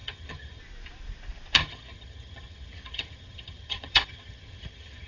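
Scattered clicks and knocks of a trifold hard tonneau cover on a pickup bed being unlatched and folded up, the loudest knock about one and a half seconds in.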